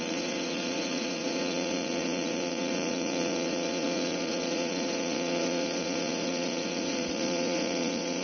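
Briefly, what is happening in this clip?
TIG welding arc on an aluminum transmission adapter housing: a steady buzz with hiss.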